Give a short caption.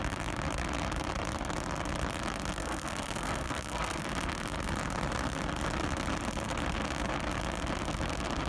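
Static test firing of a large rocket motor on a horizontal test stand, heard from a distance.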